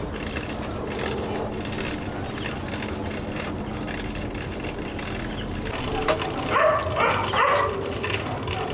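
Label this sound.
dog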